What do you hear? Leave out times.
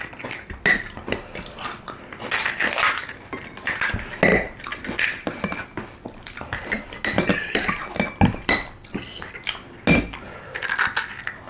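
Metal spoons clinking and scraping on plates and bowls as fuchka (pani puri) shells are cracked and filled, in quick irregular clicks with a few denser, noisier stretches.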